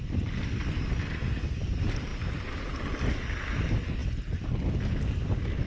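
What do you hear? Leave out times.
Wind buffeting the microphone of a camera on a mountain bike riding down a dirt trail, with scattered clicks and rattles.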